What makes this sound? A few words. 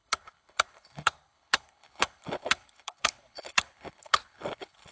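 wood splitting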